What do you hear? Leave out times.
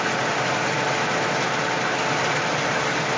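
Engine-driven threshing machine running steadily while threshing Job's tears, a loud constant machine noise with a steady hum.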